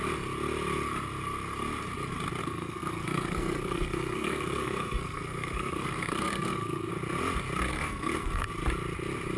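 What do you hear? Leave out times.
Honda TRX450R quad's single-cylinder four-stroke engine running under load, its revs rising and falling as it is ridden along a trail, with a few sharp knocks along the way.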